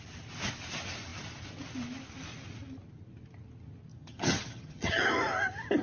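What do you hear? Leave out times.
Clear plastic bag rustling and crinkling as a child pulls a pillow out of it.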